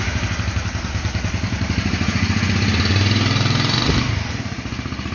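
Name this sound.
motorbike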